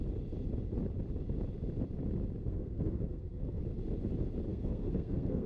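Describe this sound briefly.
Steady, loud rush of airflow buffeting the microphone of a wing-mounted camera on a hang glider in flight, a low rumbling wind noise.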